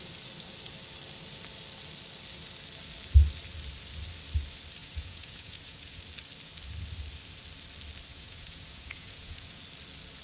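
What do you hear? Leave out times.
Seasoned steak and diced sweet potatoes sizzling on an electric griddle.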